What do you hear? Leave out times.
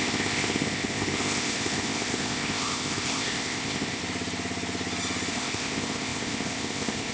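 Band sawmill running steadily, its drive and band blade giving a constant drone with a hiss of sawing over it as logs are cut.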